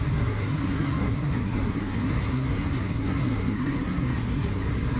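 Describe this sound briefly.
Ducati 996's L-twin engine running while the motorcycle is ridden, recorded on the bike.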